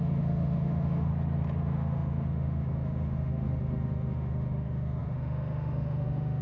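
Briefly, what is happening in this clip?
A 2017 Yamaha MT-07's parallel-twin engine running at steady revs through a custom Akrapovic titanium exhaust with the dB killer removed.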